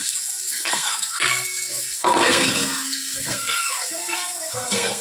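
Hot oil sizzling in a pan while spices are stirred in with a spoon: a tempering of cumin and asafoetida, with the ground spice mix just added. A sharp knock comes a little under one and a half seconds in, and a louder one follows under a second later.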